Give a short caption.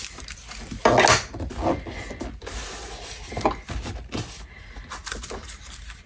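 Hands rubbing and pressing thin printed background paper down onto a journal page wet with collage medium: soft paper rustles with a few short crinkles.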